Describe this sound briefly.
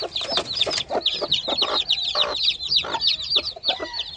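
Newly hatched chicks peeping continuously, a rapid run of short high chirps.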